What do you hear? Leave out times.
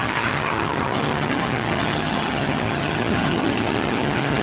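Trams rolling past on street track.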